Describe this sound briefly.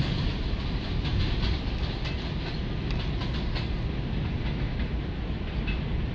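R62 subway train on the (3) line pulling out of an elevated station, a steady rumble with wheels clicking over rail joints, easing off a little as it moves away.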